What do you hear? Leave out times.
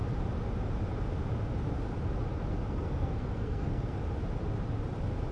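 Piston engine and propeller of a single-engine high-wing light airplane, heard inside the cockpit as a steady loud drone during approach and landing.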